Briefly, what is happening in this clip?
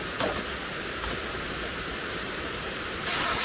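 Steady rushing of a forest stream.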